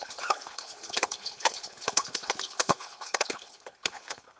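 A rapid, irregular series of sharp clicks and knocks, several a second.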